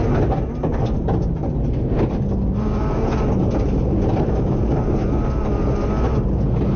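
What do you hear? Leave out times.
Rally car's engine, heard from inside the car, driven hard along a gravel track. Its pitch climbs and drops sharply several times as gears change, over a constant rumble of tyres on loose stones.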